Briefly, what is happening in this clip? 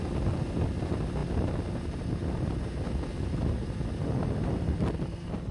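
Wind buffeting the microphone of a motorcycle riding at highway speed, with the engine and tyre noise underneath.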